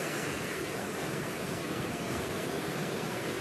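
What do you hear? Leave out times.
Sea surf breaking and washing over a rocky, pebbly shore.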